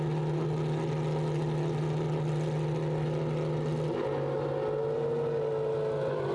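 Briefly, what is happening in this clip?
Pagani Huayra R's naturally aspirated V12 idling steadily, with a few small, brief changes in pitch.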